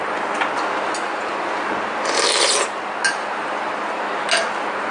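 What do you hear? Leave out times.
Metal spoon and chopsticks clinking now and then against ceramic bowls during a meal of noodle soup.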